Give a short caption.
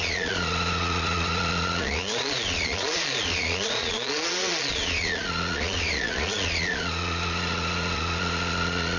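Triumph Street Triple R's 675 cc three-cylinder engine heard through its standard underseat silencers, idling and revved by hand.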